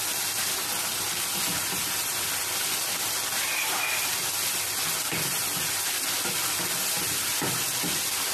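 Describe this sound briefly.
Onions and tomatoes sizzling in hot oil in a metal wok, with a steady hiss. A wooden spatula stirring them scrapes and knocks against the pan now and then.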